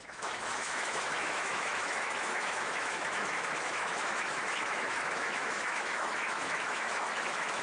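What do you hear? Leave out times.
Audience applauding after a wind band performance.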